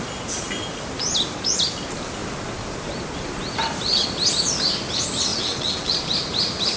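Small songbirds calling over a steady hiss of distant sea surf. Two quick downward-curving notes come first, then, from about halfway, a fast run of repeated high chirps, about four a second.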